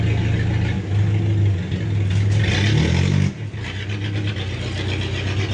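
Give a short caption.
A vehicle engine running hard under load.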